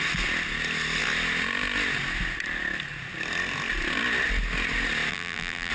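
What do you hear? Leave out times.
Honda CRF450R motocross bike's single-cylinder four-stroke engine, ridden hard on a dirt track.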